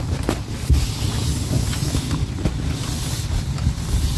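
Thunderstorm ambience: a steady hiss of rain over a low rumble, with a single low thump about a second in and a smaller one near the end.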